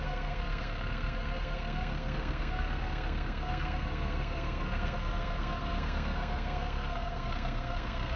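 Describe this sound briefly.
Hyundai HD65 light truck's diesel engine idling steadily: a continuous low rumble with a thin whine above it that wavers slightly in pitch.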